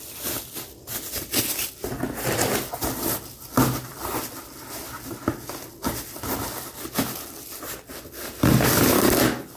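Packaging being handled: soft crinkling and rustling with scattered small clicks, and one louder rustle near the end.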